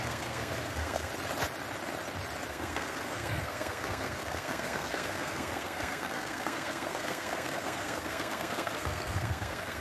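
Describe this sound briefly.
Steady rain falling on wet ground and standing water, an even hiss throughout.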